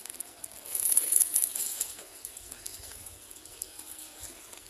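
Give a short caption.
Dry grass nest material of a society finch nest rustling and crackling as the finch moves in it.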